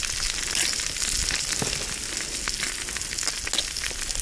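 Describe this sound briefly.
Food frying in a pan: a steady sizzle with frequent small pops and crackles.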